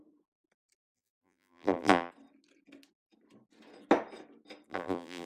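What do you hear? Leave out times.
Mallet tapping a glued oak strip down into the split hickory ax handle.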